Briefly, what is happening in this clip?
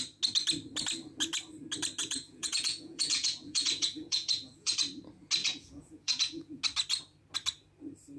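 Lovebird chick chirping.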